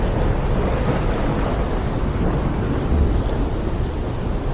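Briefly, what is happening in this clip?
Steady rain falling in a thunderstorm, over a low rolling rumble of thunder.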